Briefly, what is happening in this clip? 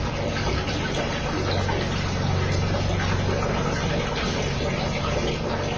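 Thin jet of water pouring from a tank orifice into a tub of water, splashing steadily, with a low steady hum underneath.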